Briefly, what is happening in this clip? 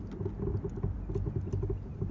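Wind buffeting the microphone in a low rumble that comes and goes, with scattered clicks and light rattles of fishing tackle being handled.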